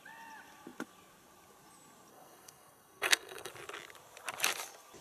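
Two brief rustling scrapes about three and four and a half seconds in, from a fabric rod case being handled. Before them, a single short arched call near the start.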